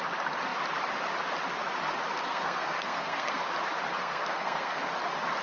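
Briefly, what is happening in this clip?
A shallow rocky stream running steadily over stones and a small cascade: an even, unbroken water noise.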